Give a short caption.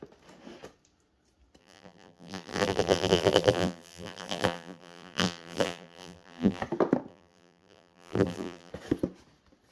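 Scissors cutting the packing tape on a cardboard shipping box, with tape tearing, cardboard scraping and flaps being pulled open, in irregular scrapes, knocks and rustles.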